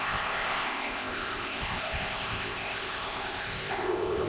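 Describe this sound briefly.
Motorcycle engine pulling on the move, its pitch climbing slowly as it gains speed.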